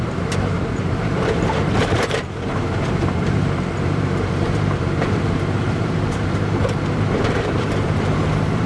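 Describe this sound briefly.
Engine of a six-wheel propane bobtail tanker truck running steadily as it climbs a rough gravel road, heard from inside the cab, with frequent rattles and knocks from the bumpy road.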